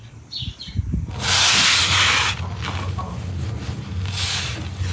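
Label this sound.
dough kneading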